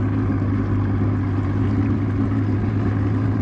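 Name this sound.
outboard motor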